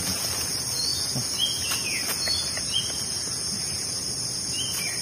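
Steady high-pitched drone of an insect chorus, with a few short, falling chirps over it.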